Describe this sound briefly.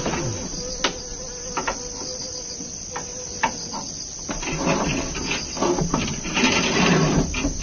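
Steady high-pitched chirring of insects throughout, with scattered knocks and clicks from hands working a pipe fitting into a plastic water drum.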